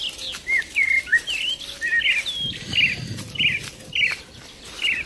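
Birds chirping: a steady run of short, bending chirps, about two a second.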